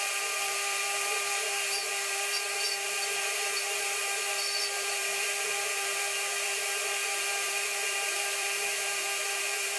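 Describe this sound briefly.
CNC router spindle, an ELTE three-phase motor, running with a steady high-pitched whine while a small bit engraves a wooden block.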